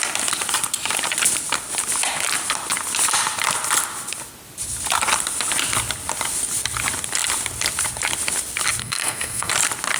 Sound effects > Human sounds and actions
OBJECTFashion makeup cloth disaster looking makeup bag NMRV FSC2
Looking inside of a makeup bag Makeup unorganized and desperate movements
Bag, Heavy, makeup